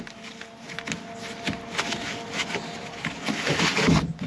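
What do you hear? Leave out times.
Irregular knocks and clinks of metal suspension parts and hand tools being handled while working on a truck's front strut assembly.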